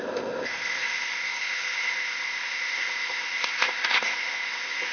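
Socket ratchet tightening the nut on a hydraulic cylinder's piston rod, giving a few sharp clicks near the end over a steady hiss with a faint high tone.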